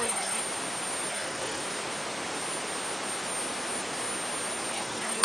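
Homemade joule ringer lamp running, its transformer hand-wound on a CRT monitor's ferrite yoke: a steady hiss with a faint, constant high-pitched ringing tone. A small click near the end.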